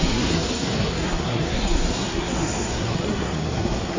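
Steady jet aircraft noise with a high whine that swells briefly about two seconds in.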